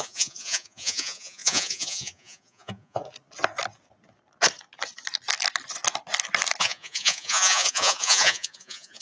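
Crinkling and rustling of thin plastic as trading cards are handled and worked into a clear card sleeve, in irregular bursts, with one sharp tap about halfway through and the densest crinkling near the end.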